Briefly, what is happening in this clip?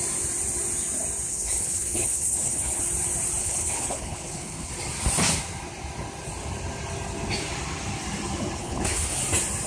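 Thermoforming packaging machine running.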